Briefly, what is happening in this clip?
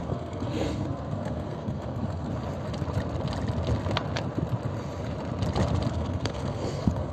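Steady engine and road noise of a moving vehicle, with a few light knocks along the way.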